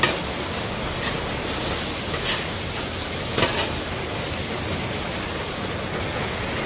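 Shredded hash browns sizzling on the steel plate of a Blackstone Tailgater flat-top griddle, with a metal spatula scraping and turning them: a steady hiss broken by several sharp scrapes of the spatula on the steel.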